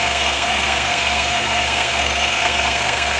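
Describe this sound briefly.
Film projector running steadily: a continuous mechanical whir over a low, evenly pulsing throb.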